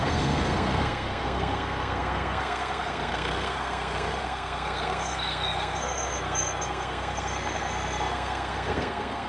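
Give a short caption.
Excavator's diesel engine running steadily while the machine is driven off.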